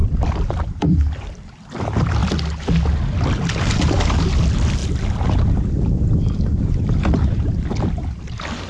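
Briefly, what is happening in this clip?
Wind buffeting the microphone and water sloshing around a drifting jetski.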